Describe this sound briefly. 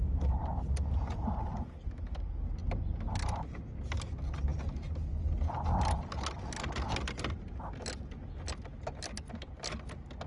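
Ratchet and socket being worked on a dash trim bolt.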